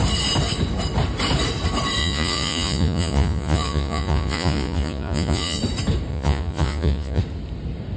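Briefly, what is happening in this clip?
Freight train of bogie tank wagons rolling past.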